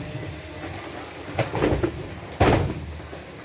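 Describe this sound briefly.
Cartons of cup drinking water being unloaded and set down, making a series of irregularly spaced thumps and knocks.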